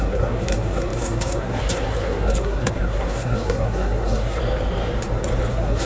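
2016 Panini Donruss soccer trading cards being handled: a run of light, irregular flicks and clicks as a card is slid into a plastic penny sleeve and the stack is flipped through by hand. A low steady hum runs underneath.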